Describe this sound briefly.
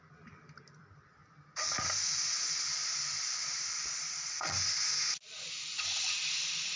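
Marinated chicken drumsticks sizzling in a hot aluminium pan.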